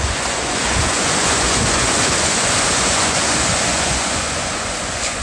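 Low surf breaking and washing up a flat sand beach, a steady hiss that swells about one and a half seconds in and then eases off, with wind buffeting the microphone in low gusts.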